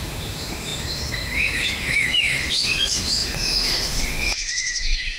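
Songbirds singing and chirping in short, wavering phrases over a faint low outdoor rumble, which cuts off suddenly near the end while the birdsong goes on.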